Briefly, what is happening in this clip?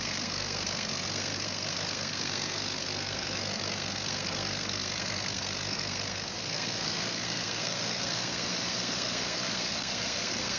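Rotary aircraft engine, its crankcase and cylinders spinning with the propeller, running steadily.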